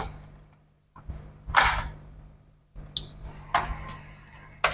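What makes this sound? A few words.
laptop bottom case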